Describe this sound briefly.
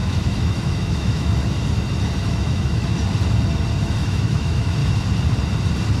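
Freight train in a rail yard: a steady low rumble with faint steady high tones above it.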